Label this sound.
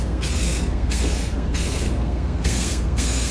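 spray paint can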